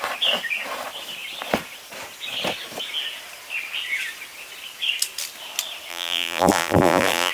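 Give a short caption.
Birds chirping outdoors over faint scraping and handling sounds.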